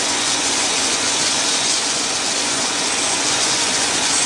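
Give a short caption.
AH-64D Apache helicopters running their twin turboshaft engines: a steady, loud rush of turbine noise.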